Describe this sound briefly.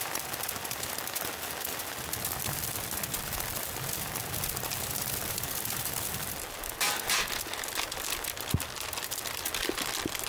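Steady rain pattering on a cotton tent, dense with the ticks of single drops.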